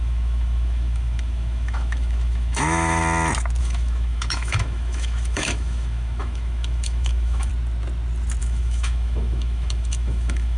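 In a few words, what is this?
desoldering gun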